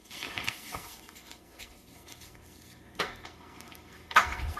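A person walking across a tile floor, with scattered light knocks and rustles and a sharp, louder thump near the end.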